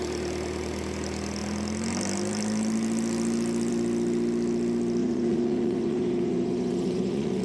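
A river boat's engine running under way. Its note rises about one and a half seconds in as it picks up speed, then holds steady, with the water at the stern churning under it.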